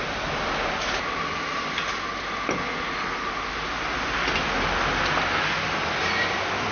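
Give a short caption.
Steady traffic-like background noise.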